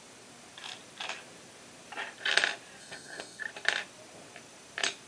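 Small plastic LEGO minifigure parts clicking and scraping as they are handled and pressed together: a handful of faint, scattered clicks, the loudest about halfway through.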